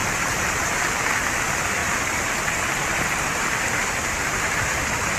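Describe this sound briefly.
Steady rushing noise of heavy rain and running water.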